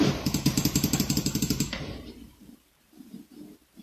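A quick run of small, faint clicks from a Silvercrest gaming mouse, about ten a second for roughly two seconds, then a few fainter ticks.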